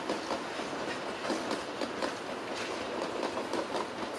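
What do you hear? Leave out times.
Passenger coaches of a steam-hauled express train rolling past, wheels clicking irregularly over rail joints over a steady running noise.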